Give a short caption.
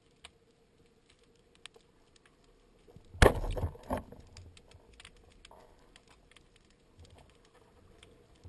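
Wooden band-powered speargun fired underwater.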